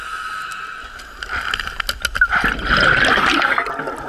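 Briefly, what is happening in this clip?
Scuba diver breathing through a regulator underwater.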